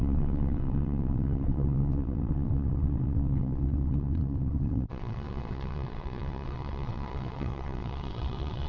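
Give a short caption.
Road and engine noise inside a moving car, recorded by a dash cam across several clips.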